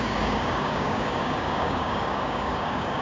Soundscapes > Other
A woman's soft laughter during street noise
cars, voice